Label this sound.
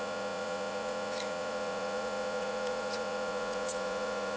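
machine hum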